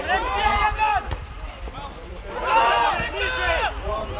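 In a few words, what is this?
men shouting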